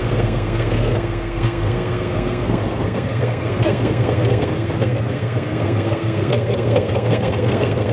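Off-road vehicle driving along a gravel dirt road: a steady engine drone with tyre noise and scattered clicks of small stones.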